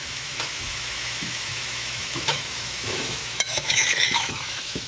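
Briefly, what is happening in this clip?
Grated green mango sizzling in hot vegetable oil in a large metal pot, stirred and turned with a metal spoon, which scrapes and clicks against the pot now and then over a steady frying hiss.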